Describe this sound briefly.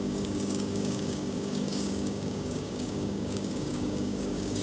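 Woven polypropylene sacks rustling and crinkling as they are handled, flipped and stacked.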